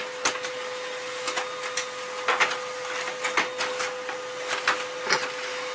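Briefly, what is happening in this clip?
A steady mechanical hum with a clear tone, overlaid by irregular sharp clicks and knocks.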